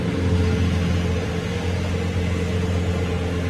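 An engine running steadily at a constant speed: an even, low drone.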